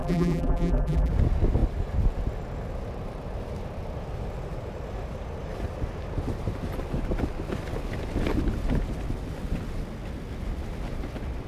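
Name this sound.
wind noise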